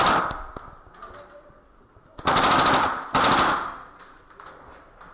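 Airsoft rifle firing on full auto in three bursts: one about a second long at the start, then two shorter ones a little after the halfway point.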